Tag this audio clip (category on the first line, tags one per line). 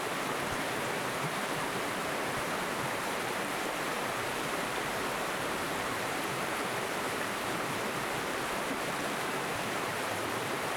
Soundscapes > Nature
bank
bridge
cars
flowing
river
rocky
small
under
water